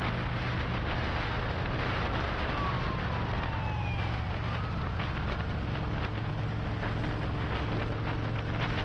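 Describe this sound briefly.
Motorcycle engine running steadily at highway cruising speed, with wind rushing and buffeting over the microphone.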